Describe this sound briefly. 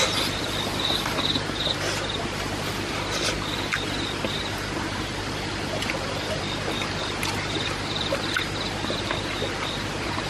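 Crickets chirping in a pulsing trill that comes and goes.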